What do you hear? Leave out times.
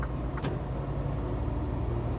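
Truck cab with the engine running steadily under a haze of rain and road noise.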